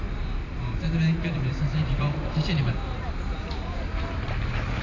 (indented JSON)
{
  "title": "Chiang Kai-Shek Memorial Hall, Taipei - Antinuclear",
  "date": "2013-12-27 19:22:00",
  "description": "Citizen groups around Taiwan are speech, Traffic Sound, Binaural recordings, Zoom H6+ Soundman OKM II",
  "latitude": "25.04",
  "longitude": "121.52",
  "altitude": "8",
  "timezone": "Asia/Taipei"
}